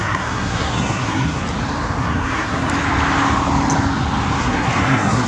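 A passing engine, a faint steady drone that swells about halfway through and eases off, over wind noise on the microphone.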